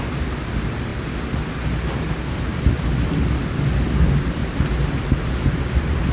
Sound effects > Natural elements and explosions
Thunder rumbling with wind chimes in distance.